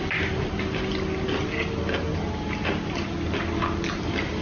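Crunching and small clicks of someone chewing crispy fried food, scattered irregularly over a steady low hum.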